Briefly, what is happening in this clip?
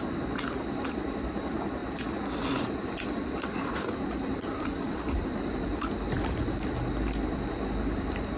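Close-up eating sounds of rice and curry eaten by hand: wet chewing and mouth smacks with irregular small clicks, and fingers squishing the rice together on the plate.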